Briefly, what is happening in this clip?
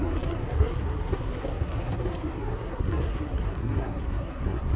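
Wind buffeting the microphone of a camera carried on a moving bicycle: a low, uneven rumble that runs on steadily.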